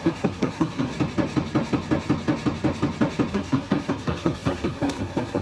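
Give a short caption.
Starter motor cranking an old Volvo's 2.3-litre petrol engine in one long, unbroken crank.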